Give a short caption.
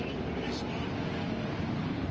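BriSCA F1 stock cars' V8 engines running hard on the track, a dense, steady, loud engine noise with no pauses as several cars pass close by.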